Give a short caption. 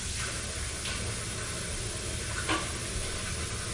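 Water running from a kitchen tap while hands are washed.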